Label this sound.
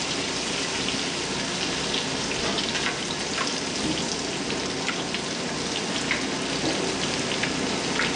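deep frying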